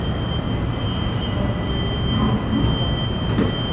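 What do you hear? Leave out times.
Construction site machinery.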